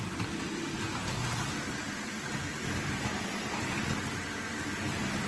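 Shark upright vacuum cleaner running steadily as it is pushed over a tiled floor, its motor noise carrying a faint steady high whine.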